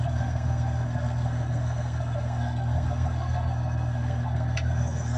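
An engine idling steadily, a low even hum. A single click comes about four and a half seconds in.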